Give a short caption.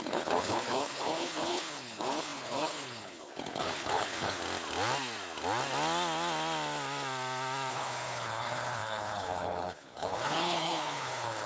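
Husqvarna 450e Rancher 50cc two-stroke chainsaw cutting through a felled log, its engine revving up and sagging in pitch again and again as the chain bites.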